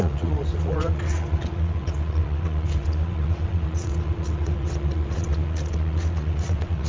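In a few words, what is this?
battery terminal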